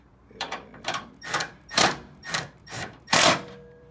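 Cordless impact wrench with a 14 mm socket tightening the bracket bolts in about seven short trigger bursts, roughly two a second, the last one the loudest.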